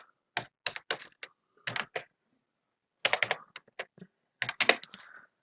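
Computer keyboard typing: short runs of keystrokes with a pause of about a second midway.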